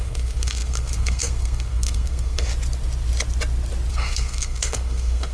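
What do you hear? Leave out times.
Scattered small clicks and crinkles of adhesive tape being peeled off a laptop LCD's display cable connector and the connector being handled with gloved fingers, over a steady low hum.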